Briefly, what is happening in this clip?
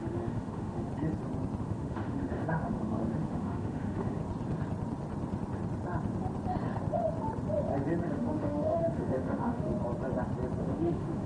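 Muffled, indistinct voices on an old cassette recording, over a steady low rumble and tape hiss; the sound is dull, with little treble.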